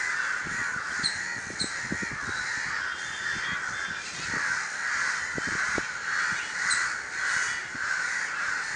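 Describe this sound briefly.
Crows cawing over and over, the calls overlapping into a continuous chorus. These are the alarm caws crows give when mobbing a cat that is stalking one of them.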